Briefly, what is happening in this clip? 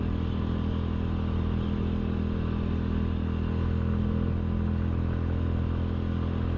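A 2007 Kymco 250cc scooter's single-cylinder four-stroke engine runs steadily while riding at road speed.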